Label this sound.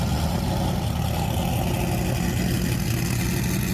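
race truck engine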